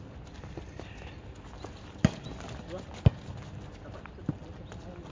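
Volleyball being struck during a rally: two loud sharp slaps of hands on the ball about a second apart, then a fainter one, with players calling out.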